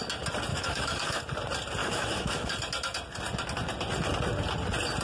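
A bicycle rattling and clattering over a broken, rough road, with many irregular knocks, mixed with rustling handling noise on the phone's microphone.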